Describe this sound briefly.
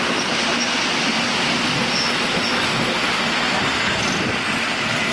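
Electric passenger train passing close by.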